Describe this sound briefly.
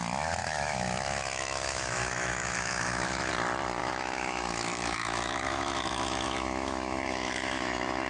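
Quad bike (ATV) engines running and revving.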